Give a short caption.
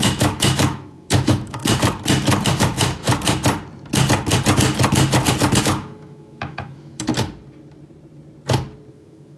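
Typewriter typing: rapid runs of type strikes and key clacks with short pauses between bursts, over a faint steady hum.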